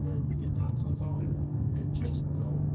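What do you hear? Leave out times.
Turbocharged Nissan 370Z Nismo's VQ37 V6 heard from inside the cabin on the move.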